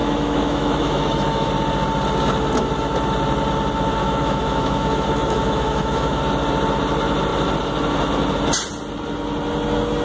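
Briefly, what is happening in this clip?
Flatbed tow truck's engine running steadily under load to drive its winch as the cable pulls an overturned SUV back onto its wheels. A sharp click.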